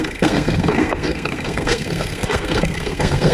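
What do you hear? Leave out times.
Mountain bike ridden over rough trail: a steady rumble of wind and tyre noise on the camera microphone, with irregular clicks and knocks from the bike jolting over bumps.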